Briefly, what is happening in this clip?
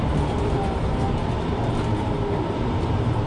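Inside a Mercedes-Benz Citaro C2 LE city bus: scattered rattles and clicks over a low running noise.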